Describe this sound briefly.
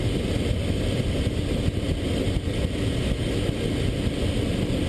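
BAC Jet Provost's Viper turbojet and the rushing airflow heard inside the cockpit, a loud steady noise.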